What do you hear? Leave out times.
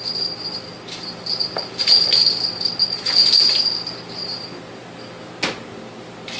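Small bell in a cat toy jingling in bursts as a kitten bats it around inside a plastic laundry basket.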